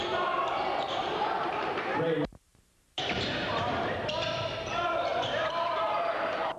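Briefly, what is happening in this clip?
Live basketball game sound in a gymnasium: crowd voices and shouts with a basketball bouncing on the hardwood court.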